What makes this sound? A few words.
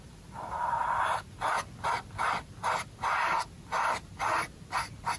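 paintbrush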